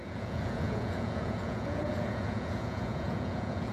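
Class 60 diesel locomotive's eight-cylinder engine running with a steady, low-pitched sound.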